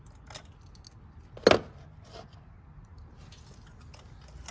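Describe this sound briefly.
Hand ratchet on a spark plug socket and extensions clicking in short runs, with metal clinks and knocks from the tools, while old spark plugs are being loosened.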